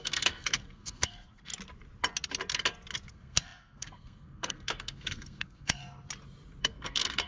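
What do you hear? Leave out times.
Hand wrench ratcheting on lug nuts in short runs of sharp metallic clicks, stroke after stroke, as the wheel's lug nuts are tightened to torque. A low steady hum lies underneath.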